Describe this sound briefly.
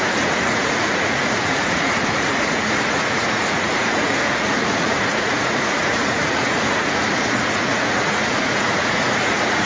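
Flash-flood torrent of muddy water rushing down a village street: a loud, steady roar of water that does not let up.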